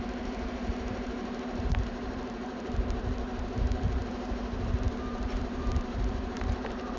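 A steady, low, machine-like hum with an uneven rumble underneath, and a single sharp click about one and a half seconds in.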